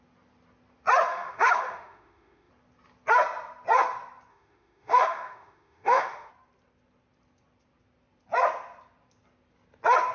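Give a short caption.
A dog barking: about ten short, sharp barks, some single and some in quick pairs.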